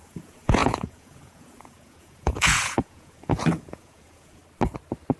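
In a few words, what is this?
knocks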